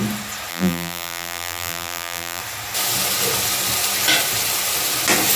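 Chopped onions sizzling in hot oil in a kadai, with a spatula scraping through them and knocking against the pan. The sizzle jumps louder about halfway through, and a few sharp spatula knocks come near the end.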